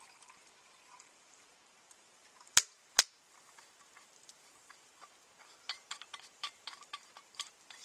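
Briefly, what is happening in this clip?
Wood fire crackling in a metal fire bowl.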